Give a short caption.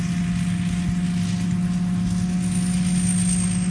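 Rice combine harvester running steadily as it cuts and threshes the crop: a constant low engine drone with a high hiss over it.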